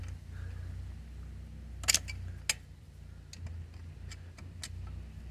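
Sharp metallic clicks of a wrench on a dirt bike's oil drain bolt as it is snugged up: a loud double click about one and a half seconds in, another just after, then a few lighter ticks, over a low steady rumble.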